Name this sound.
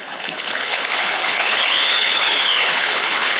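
applause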